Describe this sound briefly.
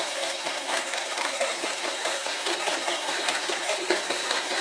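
Electric sewing machine stitching a narrow hem in light non-woven sail fabric.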